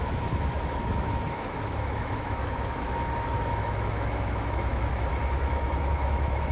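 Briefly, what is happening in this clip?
CAT 3406E inline-six diesel in a 1997 Peterbilt 379EXHD idling steadily.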